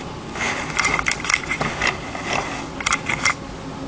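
Sharp clicks and taps of the camera being handled, in two quick clusters about two seconds apart, over a faint steady background.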